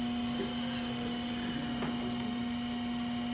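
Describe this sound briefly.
Electric potter's wheel running with a steady motor hum.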